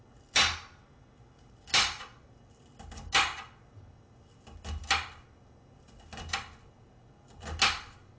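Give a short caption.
Kitchen knife chopping an onion on a glass cutting board.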